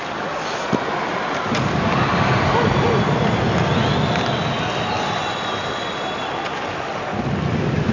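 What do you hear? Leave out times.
Ice hockey arena sound during play: crowd noise swelling and fading in waves, with sharp clicks of sticks and puck on the ice and boards.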